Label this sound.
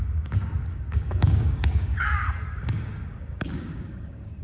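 basketball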